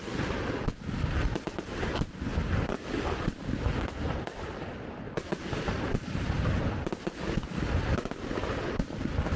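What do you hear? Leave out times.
Fireworks display.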